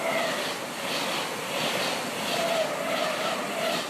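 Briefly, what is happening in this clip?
SBB ICN tilting train (RABDe 500) running through a station at speed without stopping.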